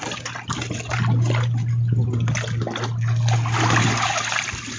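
Water splashing and trickling as a net full of fish is hauled up out of a fish cage and drains back into the water.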